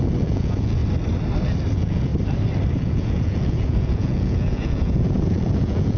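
Mototaxi's small 200 cc engine running steadily under way, with heavy wind rumble on the microphone.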